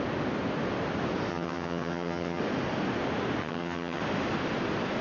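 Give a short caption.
Sea surf washing in, a steady even hiss with no single wave standing out.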